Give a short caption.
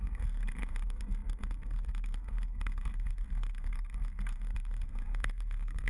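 Steady drone and rumble of a motor vehicle running along a dirt trail, heard through a camera mounted on the vehicle.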